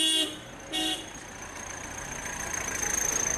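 Vehicle horns tooting: one toot of under a second, then a short second toot about a second later. Vehicles then drive slowly past, with a thin high steady whine over the engine and traffic noise.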